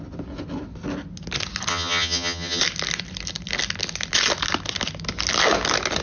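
A trading card pack wrapper being torn open and crinkled by hand: a dense run of crackling and tearing that starts about a second in, with its loudest crinkles about four and five and a half seconds in.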